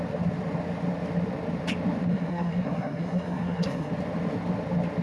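Steady low electrical hum, with a few faint, brief scratchy ticks from kittens scrambling and pouncing on a hardwood floor after a wand toy: one about one and a half seconds in, one about three and a half seconds in, and a short cluster near the end.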